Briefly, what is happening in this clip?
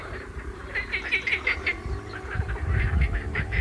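A chorus of frogs calling in rapid pulsed trains that come and go in waves.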